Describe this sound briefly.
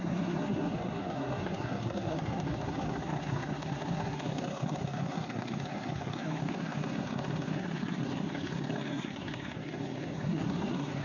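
Diesel locomotive engine sound for a model BR Class 27, running steadily.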